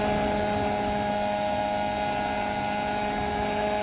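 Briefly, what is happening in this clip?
Electric motor and propeller of a small battery-powered fixed-wing drone, heard from on board: a steady whine of several held tones over wind noise.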